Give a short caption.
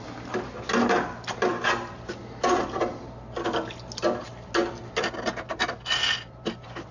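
A few clanks and knocks as a wire parts basket is handled.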